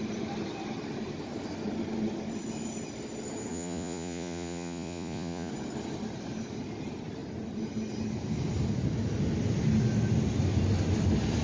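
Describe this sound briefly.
Double-stack intermodal freight train's container cars rolling past close by.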